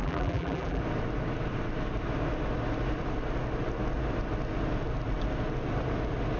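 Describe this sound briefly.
Steady road and engine drone heard inside a car's cabin while driving along a highway: an even low rumble with no break or change.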